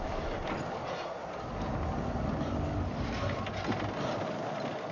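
Wooden cable-tool drilling rig's machinery working: a continuous low rumble with rattling, clanking knocks and a faint steady whine.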